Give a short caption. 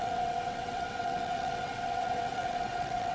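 Express passenger train running at speed, wheels clattering over the rails.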